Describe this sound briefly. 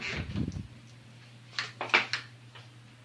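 Wooden wardrobe doors being opened and handled, with a string of irregular clicks and knocks.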